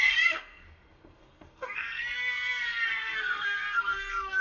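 Domestic cat meowing: a call rising in pitch cuts off about half a second in, then a long, drawn-out meow begins about two seconds in and holds a fairly steady pitch.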